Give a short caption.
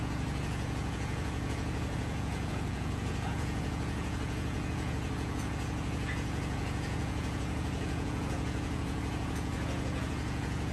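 Metal lathe running steadily with a welded truck drive shaft spinning in the chuck: an even hum from the lathe's motor and gears, with a scraping hiss from a hand tool pressed against the turning weld to dress it.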